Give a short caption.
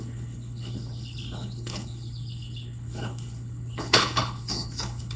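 Scattered metallic clinks and knocks of a wrench and parts being handled around a mower's clutch and drive pulleys while a drive belt is worked on, over a steady low hum.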